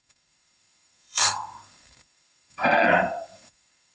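A man's quiet sigh, a breathy exhale about three seconds in, preceded about one and a half seconds in by a brief sharp sound.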